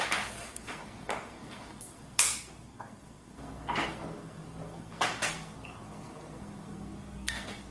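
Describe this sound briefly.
A pair of disposable wooden chopsticks being picked up and split apart: a series of sharp clicks and taps.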